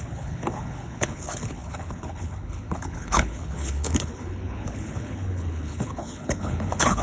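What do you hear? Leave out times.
Cardboard boxes being handled and opened by hand: scattered scrapes, taps and crinkles of cardboard.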